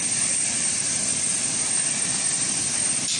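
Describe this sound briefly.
Aircraft engine running, a steady, even drone with no breaks.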